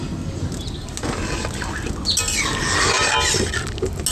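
Pasta boiling in water in a steel wok, a steady low rumble, with birds chirping and squawking in the background from about two seconds in. Near the end a metal ladle knocks against the wok as the pasta is stirred.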